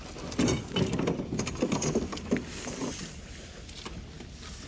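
Knocks and clatter of kayak fishing gear being handled: one loud knock about half a second in, then a run of lighter knocks and rattles, dying down after the middle.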